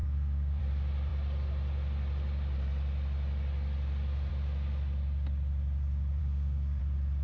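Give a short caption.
Bulldozer's heavy diesel engine running with a deep, steady drone. The engine noise grows louder and harsher in stretches.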